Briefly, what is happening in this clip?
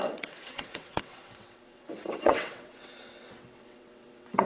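Steel reed valve plate of a two-cylinder air compressor being handled and moved on a wooden workbench.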